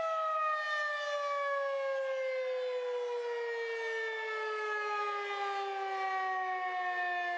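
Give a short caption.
Federal Signal 2001-SRN rotating electromechanical outdoor warning siren sounding a steady, high-pitched alert tone for its weekly test.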